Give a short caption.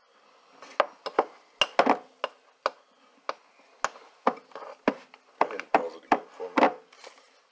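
Hands kneading seasoned ground venison sausage in a bowl.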